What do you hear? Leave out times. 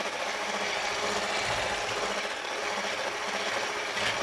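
Electric hand mixer running steadily, its beaters churning a thick, dry brownie batter.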